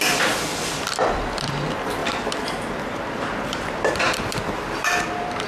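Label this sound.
dishes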